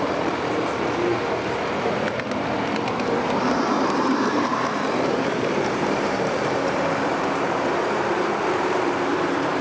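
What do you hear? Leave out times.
O-scale model train rolling along the track: a steady rumble of wheels on the rails with the hum of its drive.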